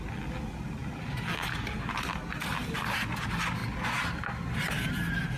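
Molded paper-pulp phone tray being handled and pressed by fingers: a run of scraping and rustling from about one and a half seconds in, ending in two sharp clicks.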